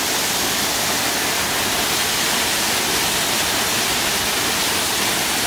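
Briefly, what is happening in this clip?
Waterfall pouring down steep rock faces: a steady, even rush of falling water.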